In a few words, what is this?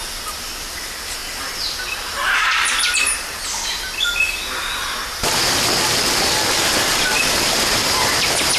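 waterfall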